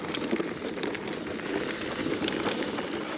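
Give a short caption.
Mountain bike riding fast down a rough, rooty and stony enduro trail: a continuous crackle and rattle of tyres over dirt, stones and roots and of the jolting bike.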